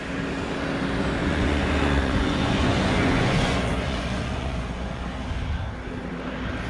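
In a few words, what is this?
wind noise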